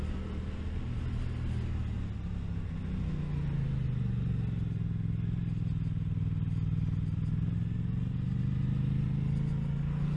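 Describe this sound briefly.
Yamaha MT-series motorcycle engine running under way.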